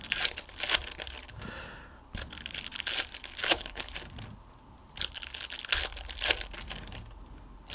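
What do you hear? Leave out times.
Foil wrappers of hockey card packs being torn open and crinkled: faint, irregular crackling with small clicks.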